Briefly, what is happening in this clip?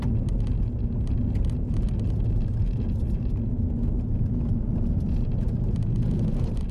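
Inside a Jeep driving on a gravel road: a steady low engine and road rumble, with tyres crackling over loose gravel and interior rattles throughout.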